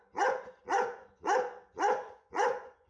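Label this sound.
dog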